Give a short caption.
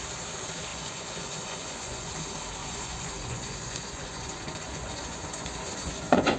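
Koi fish wrapped in bottle gourd leaves simmering and sizzling in sauce in a frying pan: a steady hiss.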